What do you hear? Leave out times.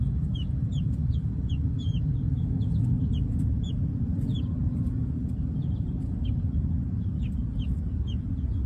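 Young chicken peeping.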